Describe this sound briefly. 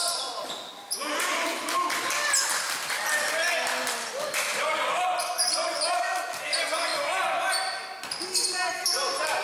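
Live youth basketball game in a gym: the ball bouncing on the hardwood court amid indistinct shouting voices of players and spectators, echoing in the large hall.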